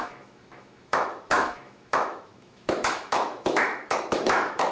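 Slow clap: a few lone hand claps roughly half a second to a second apart, then the claps come faster and closer together as more people join in, each with a short ringing echo.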